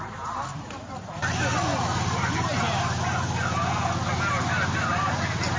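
Market chatter from people nearby; about a second in, a steady low rumble of wind buffeting the microphone sets in abruptly and runs on under the voices.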